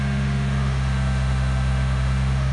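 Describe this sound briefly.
Caterpillar 242 skid steer loader's diesel engine running steadily under work, with its reversing alarm beeping.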